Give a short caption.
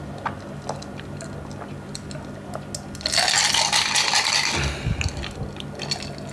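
Close-miked eating and drinking sounds.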